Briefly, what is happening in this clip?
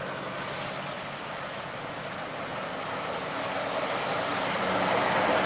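Road traffic on a steep climb.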